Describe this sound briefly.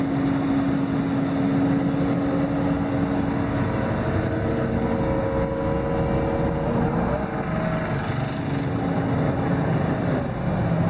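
Kaiser Premier CV100 vacuum excavation truck running under load: its engine and positive-displacement blower make a loud steady drone, and a hum in it shifts slightly in pitch now and then. A strong hiss runs under it, from the high-pressure water wand spraying.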